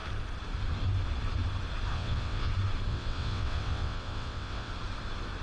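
Rushing river water around a rafting boat, with wind buffeting the microphone in a heavy, fluttering low rumble.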